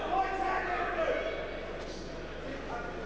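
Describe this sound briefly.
Men's voices calling out, indistinct and echoing in a large hall.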